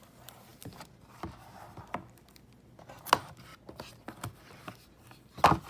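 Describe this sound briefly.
Hands handling a Blu-ray case and its cardboard slipcover: light rubbing and sliding with scattered taps and knocks of the plastic case.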